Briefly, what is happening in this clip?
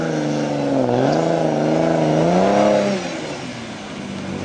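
Off-road car's engine revving up and down again and again as it pushes through deep mud and water.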